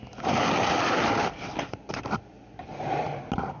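Handling noise from a phone camera being picked up and moved on a table: a rough scraping rub lasting about a second, then a few light clicks and knocks.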